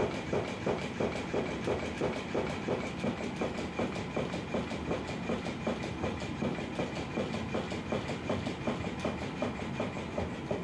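Electric flopping-fish cat toy running: a steady high motor whine with a rhythmic clatter about three times a second as the tail flaps.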